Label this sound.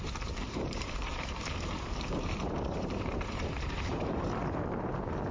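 mountain bike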